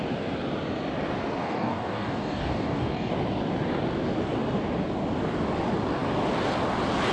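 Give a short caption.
Dassault Mirage 2000's single turbofan engine at full power through a takeoff: a loud, steady jet roar that swells to its loudest and harshest as the fighter rolls close past.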